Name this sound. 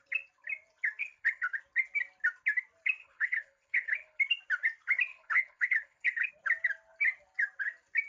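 bulbul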